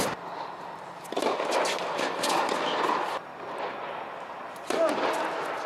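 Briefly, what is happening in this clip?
Tennis balls struck by rackets and bouncing on an indoor hard court during a rally.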